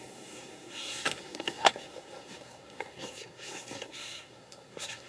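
Scattered faint rustling and crunching in dry leaves with a few sharp clicks, the loudest click about two seconds in, just after a rifle shot.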